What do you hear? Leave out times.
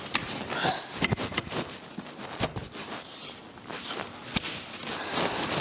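Rustling, clicks and knocks of plastic trim and a cloth being handled and pressed into place at a car's tailgate hinge.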